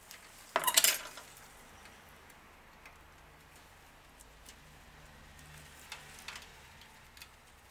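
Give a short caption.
Scattered light clicks and rattles of cables and plastic connectors being handled inside a PC case.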